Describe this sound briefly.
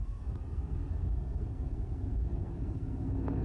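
A 2016 Gillig Low Floor hybrid-electric bus under way, heard from inside the cabin: a low rumble of drivetrain and road noise with a steady hum.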